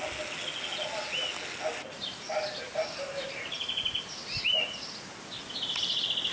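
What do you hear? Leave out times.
Birds singing outdoors.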